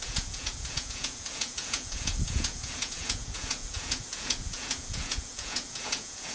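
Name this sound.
cordless drill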